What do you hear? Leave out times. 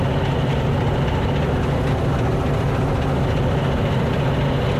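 Massey Ferguson 86 combine harvester running steadily while cutting and threshing triticale: engine and threshing machinery heard from the operator's seat.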